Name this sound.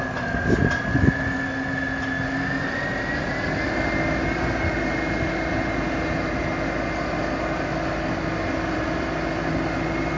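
telehandler engine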